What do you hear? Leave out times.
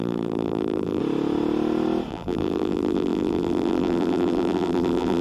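Honda CB500X parallel-twin engine through a Mivv Suono aftermarket exhaust, accelerating hard from a stop. The note climbs in pitch.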